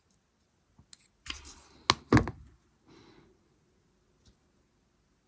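Close-up handling of small craft pieces and tools on a cutting mat: a rustle about one and a half seconds in with two sharp clicks in quick succession, then a softer rustle, otherwise quiet.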